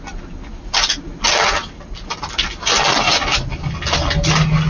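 A cellophane bag crinkling and paper die-cut numbers rustling as they are shaken out and spread by hand, in a few short bursts, the loudest about one and a half seconds in and around three seconds in.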